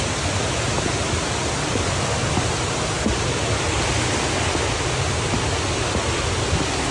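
Steady rushing of falling water, an even hiss across all pitches, with a few light taps of footsteps on concrete steps, the sharpest a little over three seconds in.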